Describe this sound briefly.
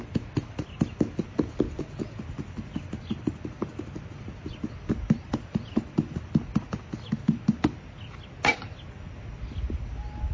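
Knife chopping on a cutting board.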